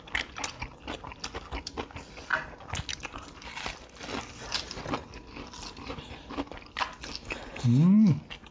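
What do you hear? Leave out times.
People eating at a table: chewing and crunching bites of food, with scattered clicks of cutlery on plates.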